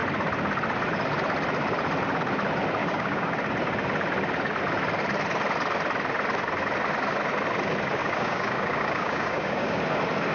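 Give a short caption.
Pair of Class 20 diesel locomotives hauling a train, heard from an open carriage window as a loud, steady rush of engine and wind noise.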